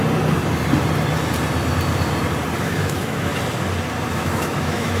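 HGV tractor unit's diesel engine running steadily at low revs, heard from inside the cab as the lorry creeps round at low speed.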